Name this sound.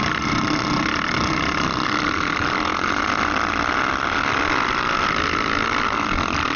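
go-kart engine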